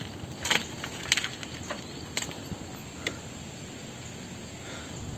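A mountain bike clicking and rattling a few times as it rolls onto a concrete bridge, then a steady faint outdoor background hiss.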